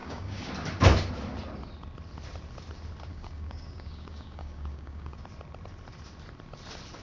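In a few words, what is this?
cupboard door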